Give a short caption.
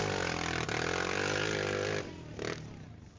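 Off-road racing vehicle's engine revving hard.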